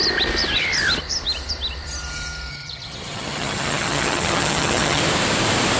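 Jungle ambience: short chirping bird calls at first, then a steady rush of falling water that fades in about three seconds in and holds.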